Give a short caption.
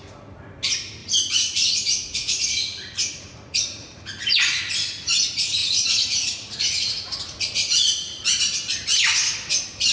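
Sun conures giving high, raspy squawks in quick repeated bursts.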